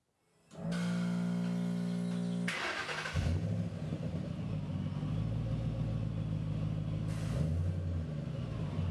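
A 2010 Mustang GT's supercharged 4.6-litre V8 is started through its MagnaFlow exhaust. A steady starter whine lasts about two seconds, the engine catches about two and a half seconds in, and it then settles into a loud, low exhaust rumble at idle.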